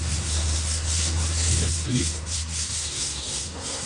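Continuous rubbing, rustling noise over a steady low hum.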